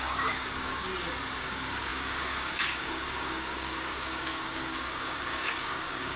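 Electric fan running steadily, with one sharp click about two and a half seconds in.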